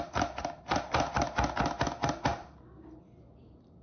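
Chef's knife rapidly mincing blanched green beans on a cutting board, a fast even run of chops at about five or six a second that stops a little past halfway.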